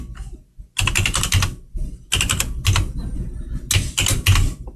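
Typing on a computer keyboard: four short runs of quick keystroke clicks with brief pauses between them.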